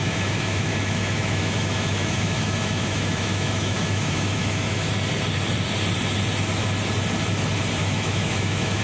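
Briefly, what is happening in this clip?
Tour helicopter in steady flight, heard from inside the cabin: a loud, constant deep drone with a few thin steady whining tones above it.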